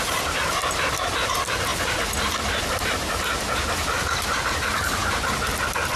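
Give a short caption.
Two black Labradors panting hard while playing tug of war with a stick.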